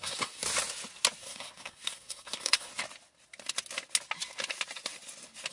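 Crinkling and crackling of a plastic-covered diamond painting canvas being handled and unrolled by hand, in irregular crackles and taps.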